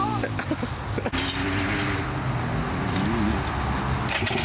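Motocross bike engines running steadily at low revs, with a brief voice near the start.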